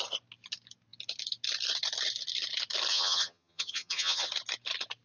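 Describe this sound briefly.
Foil wrapper of a Panini Prizm baseball card pack crinkling and tearing as it is ripped open by hand.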